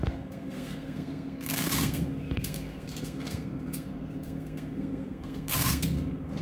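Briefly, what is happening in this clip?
Aluminium foil rustling and crinkling in several short bursts as it is handled on a foil rewinder machine's rollers, over a steady low hum from the machine.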